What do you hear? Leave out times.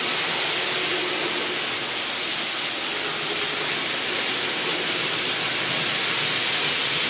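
N scale model trains running on the layout: a steady hiss of small metal wheels on rail with a faint, on-and-off motor hum.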